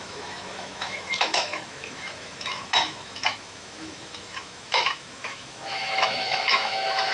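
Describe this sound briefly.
Scattered sharp plastic clicks and knocks as an ignition coil's connector is handled and the coil is pulled up out of its spark plug well.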